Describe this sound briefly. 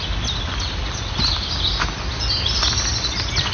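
Woodland songbirds singing in high chirps and trills, over a steady low rumble.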